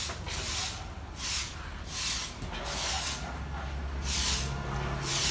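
Long-handled broom sweeping leaves across tiled paving: a brushing swish with each stroke, about one stroke a second.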